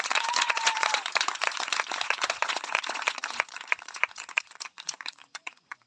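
Audience applauding: dense clapping that thins out and stops about five seconds in, with a short whistle near the start.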